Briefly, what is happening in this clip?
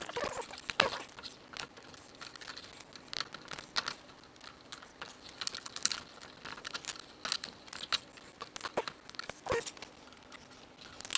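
Handling noise from hands working on a board speaker enclosure and its wiring: irregular small clicks, taps and rustling.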